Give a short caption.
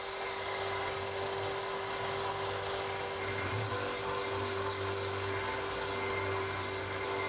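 A few sharp knocks as a wooden handle blank is clamped in a steel bench vise.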